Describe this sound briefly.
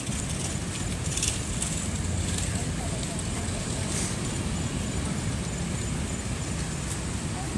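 Ocean surf breaking and washing on the shore, with wind rumbling on the microphone.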